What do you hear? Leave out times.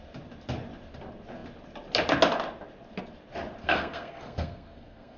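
Table football in play: irregular sharp clacks and knocks of the ball being struck by the player figures and of the rods and figures banging.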